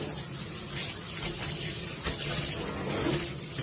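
Water running into a stainless-steel sink while a wet cloth wipes the basin: a steady hiss of flowing water.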